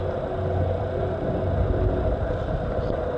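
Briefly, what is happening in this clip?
A steady mechanical hum, like an engine or motor running at idle.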